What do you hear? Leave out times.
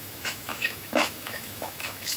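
Close-miked eating sounds: soft chewing, biting and lip smacks as chicken pieces are picked from a bowl of arroz caldo by hand and eaten.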